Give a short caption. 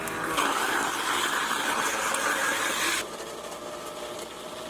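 Waste King quarter-horsepower garbage disposal grinding biochar chunks and kitchen scraps with water: a steady motor hum under a grinding rattle.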